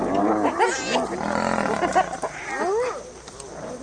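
Hyenas calling, many short overlapping calls that each rise and fall in pitch, over a lion's low growling; the calling thins out near the end.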